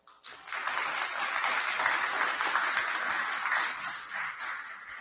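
Audience applauding: a few first claps, then full, steady applause that starts to fade near the end.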